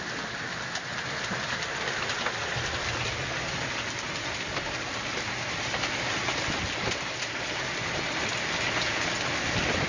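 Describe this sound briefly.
Hailstorm.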